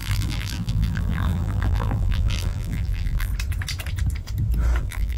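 A cat eating dry kibble from a wooden dish, chewing with soft, irregular small crunches.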